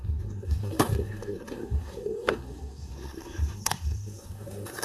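Birds cooing in repeated low, wavering phrases, with a few sharp clicks between them.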